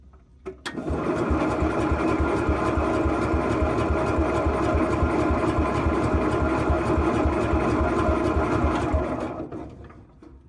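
A 1969 Cub Cadet garden tractor's engine being cranked over by its starter, after a click about half a second in, with an even chug of roughly five compression strokes a second. It cranks for about eight seconds without catching and stops: the engine, freshly fuelled after its tank sat bone dry, doesn't want to start.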